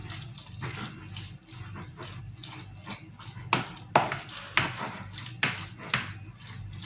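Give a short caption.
A wooden spoon stirring a moist spinach and cheese filling in a ceramic bowl: irregular wet squelching and scraping strokes, with a sharper knock of the spoon against the bowl now and then.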